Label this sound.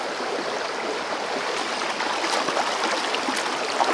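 stream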